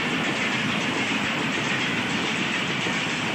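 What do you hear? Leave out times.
Pakistan Railways passenger coaches rolling past at speed close by, their wheels clattering over the rail joints under a steady, loud rushing rumble.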